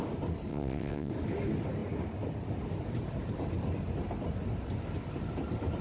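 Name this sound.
train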